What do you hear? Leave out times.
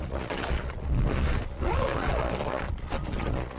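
The zipper on a plastic-mesh greenhouse cover is pulled along its door seam in a few noisy strokes, while the cover's plastic sheeting rustles under the hand.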